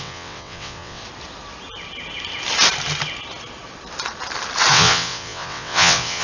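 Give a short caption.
Short rustles in dry leaf litter, seven of them at uneven gaps.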